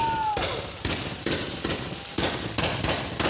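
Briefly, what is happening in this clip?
Consumer aerial fireworks firing in quick succession: a rapid string of pops and cracks.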